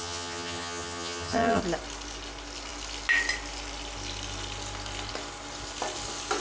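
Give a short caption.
Garlic, tomato and onion frying in oil in a stainless steel kadai, with a steady sizzle.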